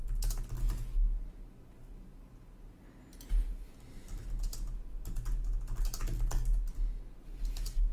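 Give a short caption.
Typing on a computer keyboard.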